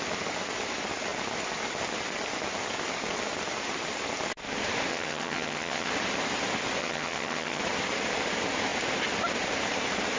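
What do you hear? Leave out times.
Heavy rain falling on tropical forest canopy and undergrowth.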